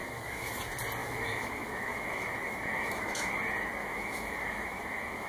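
A dense, steady chorus of frogs calling at night, with a few faint clicks.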